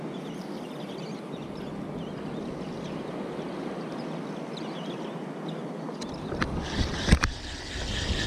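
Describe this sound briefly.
Shallow sea water lapping, with wind on the microphone.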